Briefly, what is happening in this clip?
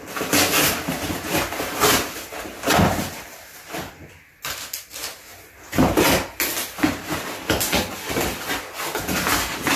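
Cardboard mailing box being opened by hand: scraping, tearing and rustling of cardboard and packing.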